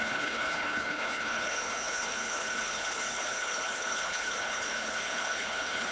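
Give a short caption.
CNC automatic lathe running as it machines screws, a loud, steady mechanical noise with several held tones.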